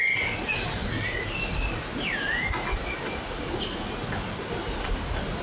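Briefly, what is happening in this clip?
A steady, high-pitched drone of insects.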